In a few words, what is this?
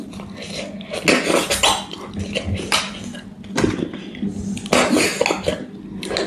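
slurping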